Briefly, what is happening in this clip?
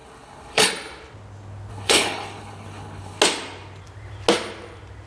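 A hammer driving a wedge into a log end to split it by hand.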